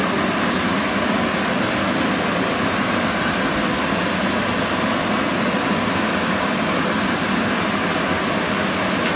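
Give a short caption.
A steady mechanical running noise, like a workshop machine.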